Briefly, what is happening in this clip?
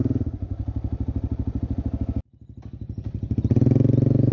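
Kawasaki KLR650's single-cylinder four-stroke engine running as the bike is ridden, with a few short knocks.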